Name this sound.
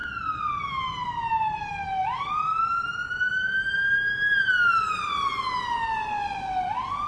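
siren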